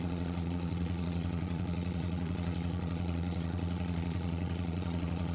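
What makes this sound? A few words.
motorcycle engine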